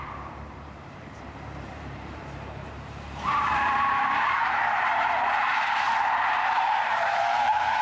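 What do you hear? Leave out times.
Car tyres screeching loudly through long drifts, the pitch of the screech wavering up and down, with the engine revving underneath.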